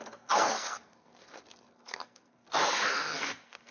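Factory protective plastic film being peeled off a new car's door sill, tearing and crackling in several loud rips, the biggest about half a second in and near three seconds in, with crinkling of the loose film between.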